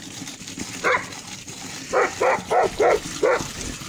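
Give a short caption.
Dog barking over and over, sometimes single barks and sometimes quick runs of four or five, with water trickling faintly from an outdoor tap.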